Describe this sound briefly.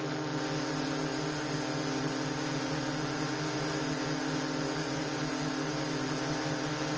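DJI S800 hexacopter's six electric motors and propellers running in flight, heard close up from the camera on board: a steady, many-toned hum over rushing air noise.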